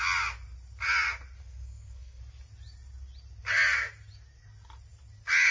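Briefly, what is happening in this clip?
A hungry pet crow cawing over and over as it begs while being hand-fed.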